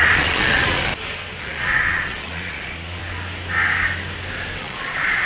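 A bird calling faintly, four short harsh calls spaced about two seconds apart.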